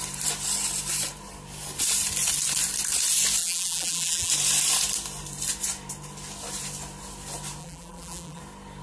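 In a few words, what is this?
paper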